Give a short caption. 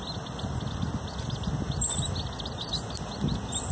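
Chickens clucking, with short high chirps repeating throughout.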